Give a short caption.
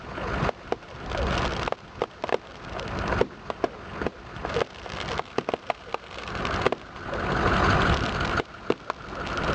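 Aerial fireworks firing a rapid string of shots, with popping and crackling bursts between the launches.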